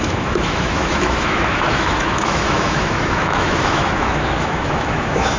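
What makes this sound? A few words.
food handling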